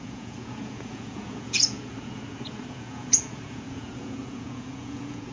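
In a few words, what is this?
bird chick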